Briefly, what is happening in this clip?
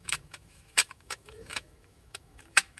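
Hard plastic clicks and clacks from a TV remote control's case halves being handled and snapped together.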